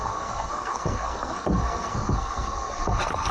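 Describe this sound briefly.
Kayak being paddled through shallow water: paddle strokes and splashes with a few sharp knocks.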